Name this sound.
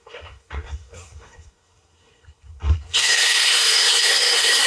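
cordless drill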